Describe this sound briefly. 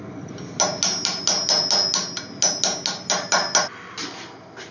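About ten quick ball-peen hammer blows drive a grooved metal peg tight into a hole, each strike ringing.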